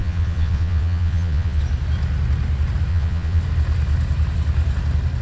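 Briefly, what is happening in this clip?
Ford 4110 tractor running steadily under load as it pulls a New Holland 489 haybine cutting hay, a continuous low rumble with a steady haze of mower noise over it.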